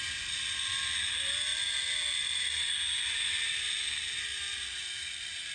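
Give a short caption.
Zip line trolley pulleys running along the steel cable.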